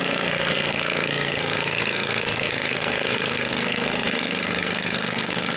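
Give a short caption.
Stock-class pulling garden tractor's engine running hard under load as it drags a weight-transfer sled, with a rapid rattling beat.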